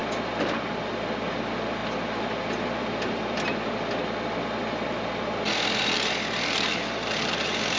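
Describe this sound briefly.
Reciprocating saw (Sawzall) at work on steel.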